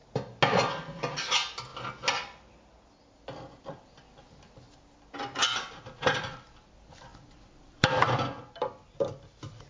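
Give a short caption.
A flat steel scraper scraping wet, loosened rust off an iron bayonet blade in separate, irregular strokes.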